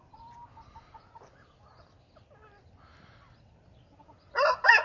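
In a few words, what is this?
rooster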